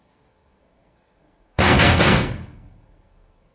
knocking on metalic door
knocking tree times on a metalic door, close up, several takes.
Note that a small electric rumble should be removed
France, 2018
recorded with Schoeps AB ORTF
recorded on Nagra Ares BB
knocking, metalic, door, knock, knocks